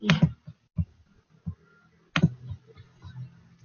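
Computer mouse clicks picked up by a call microphone: two sharp clicks about two seconds apart and a fainter one between them, over a faint low hum.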